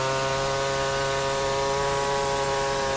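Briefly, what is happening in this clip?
Stihl 070 chainsaw ripping lengthwise through a log under steady load, its engine holding one even pitch.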